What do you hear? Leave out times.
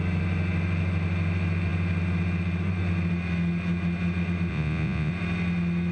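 DJI Phantom quadcopter's electric motors and propellers whirring steadily, heard up close from the camera mounted on the drone.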